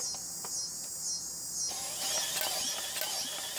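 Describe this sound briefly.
Small engine turned over for a spark test, with an inline spark checker on the plug lead.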